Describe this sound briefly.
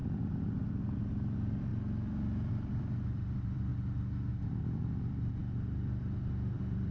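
Harley-Davidson V-twin touring motorcycles riding in a group at a steady cruise, the rider's own Electra Glide engine mixed with the other bikes around it.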